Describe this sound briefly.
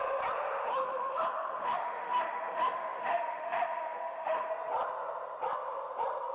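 A sniffer dog barking and whining.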